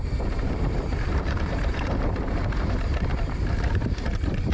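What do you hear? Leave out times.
Mountain bike riding down a dirt trail, with steady wind rush on the action camera's microphone over tyre noise and frequent clicks and rattles from the bike on rough ground.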